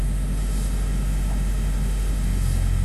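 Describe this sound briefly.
A steady low, engine-like hum.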